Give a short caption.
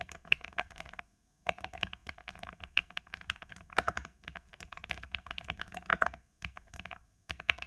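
INFI75 mechanical keyboard with MMD Cream linear switches and Domikey+GLOVE Aventurer keycaps being typed on in fast runs of keystrokes, broken by short pauses.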